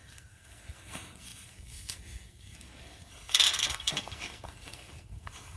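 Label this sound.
calf chewing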